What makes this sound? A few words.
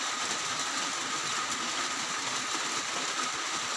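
rain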